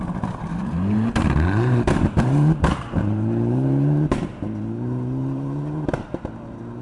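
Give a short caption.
Rally car engine passing at speed: the revs rise and fall sharply as it slows and changes down.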